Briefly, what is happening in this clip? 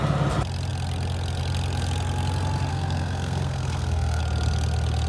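A 1949 Farmall M tractor's four-cylinder engine running steadily with a low hum, heard in several short clips that change abruptly.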